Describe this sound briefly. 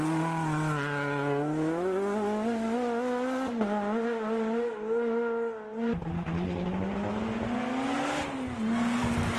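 Rally car engines at hard throttle, the pitch climbing and dropping back again and again as the cars shift through the gears on the approach and pass.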